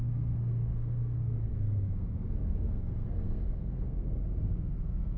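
Airport apron shuttle bus running, a steady engine hum and road rumble heard from inside the bus; the hum fades about one and a half seconds in, leaving the rumble.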